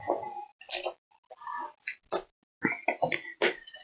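Fingers picking and pulling at the top of a cardboard trading-card box to open it: a scattering of faint clicks and scratches, about a dozen in all, with a small cluster towards the end.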